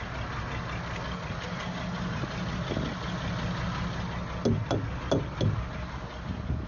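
Vehicle engine idling steadily, with four sharp clicks or knocks in quick succession about two-thirds of the way in.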